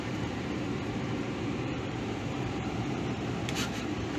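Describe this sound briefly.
Gas furnace firing: the burners and the draft inducer motor running with a steady rush, broken by a few sharp clicks.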